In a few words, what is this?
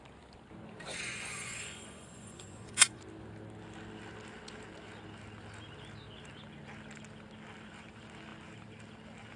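boat engine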